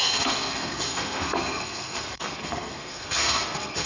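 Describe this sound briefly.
Automatic jar capping and labeling machinery running: an irregular clatter of clicks and knocks from plastic jars and moving parts.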